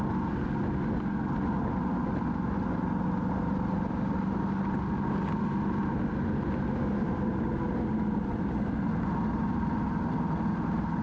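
Yamaha MT-07 parallel-twin engine running at a steady cruising speed, its pitch holding level, with wind rumbling on the microphone.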